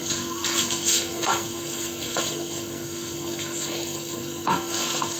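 A few sharp knocks of a wooden spoon against a plastic mixing bowl, the loudest about three-quarters of the way through, with faint rustling of a moist stuffing of vermicelli, parsley and olives being mixed. A faint steady hum runs underneath.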